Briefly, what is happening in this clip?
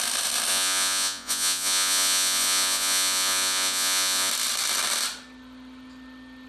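Electric welding arc crackling and sizzling as a steel bracket is welded onto a truck frame rail.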